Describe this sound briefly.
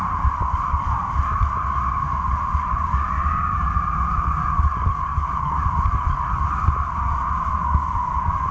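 Kite line humming in the wind: a steady whine that wavers slightly in pitch, over low wind buffeting on a microphone mounted on the line.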